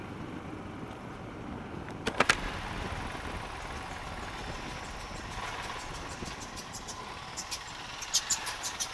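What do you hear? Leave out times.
Royal Enfield Himalayan motorcycle's single-cylinder engine running steadily under way, with road noise.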